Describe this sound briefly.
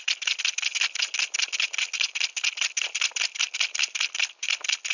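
Breathing Mobile Washer, a hand plunger laundry washer, pumped quickly up and down in a bucket of rinse water and diapers.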